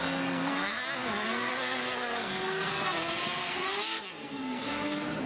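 Several autocross buggies racing on a dirt track, their engines revving up and down through gear changes. The sound briefly drops about three and a half seconds in.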